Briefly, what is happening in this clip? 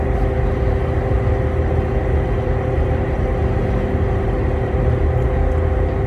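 Lasko CT32791 ceramic tower space heater running: a steady fan rush with a constant low hum of a couple of tones underneath.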